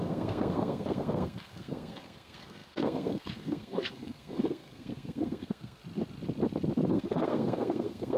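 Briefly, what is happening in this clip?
Wind buffeting the microphone in gusts.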